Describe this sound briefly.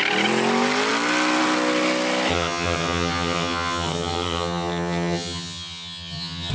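Twin-turbo small-block Chevy V8 in a drag-racing pickup, revved again and again in quick rises and falls.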